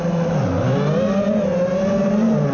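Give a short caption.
FPV freestyle quadcopter's brushless motors and propellers whining in flight, the pitch swooping up and down with every throttle change.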